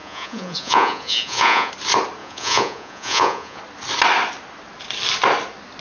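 Kitchen knife chopping red onion on a wooden cutting board: a series of separate, unhurried cuts, each ending in a sharp knock of the blade on the board, about one every half second to a second.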